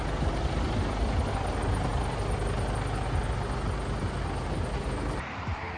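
Mercedes-Benz Actros lorry's diesel engine idling close by, a steady low throb under a rumble of noise. It cuts off abruptly just before the end.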